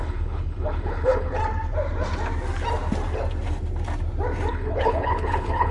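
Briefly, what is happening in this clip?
A dog whining on and off in wavering high tones, over a steady low hum, with scattered clicks and knocks.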